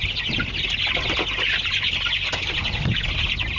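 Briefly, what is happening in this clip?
A brooder full of Red Ranger broiler chicks peeping nonstop in a dense, high chorus. Scattered knocks and rustles come from feeders being handled on the shavings.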